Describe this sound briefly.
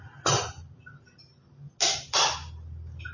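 Metal spoon beating egg in a small stainless-steel bowl.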